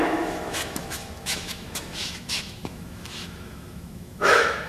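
Steel storage-rack beam ringing down after being knocked, followed by light clicks and rustling as it is handled. A short scrape comes about four and a half seconds in.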